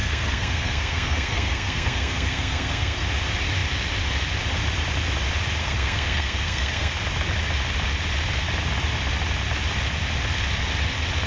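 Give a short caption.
NASCAR stock car's V8 engine running at racing speed, largely buried under heavy wind rush over a roof-mounted action camera. Steady, with no clear lift off or throttle change.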